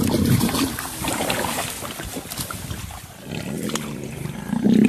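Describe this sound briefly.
Lions growling low and rough as they feed in shallow water, with water sloshing around them.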